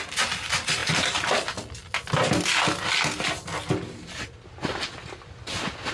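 Metal camping pot packed with snow set down and shifted on a steel wood-stove top: bursts of gritty scraping and crunching with a few short metallic rings for about four seconds, then quieter.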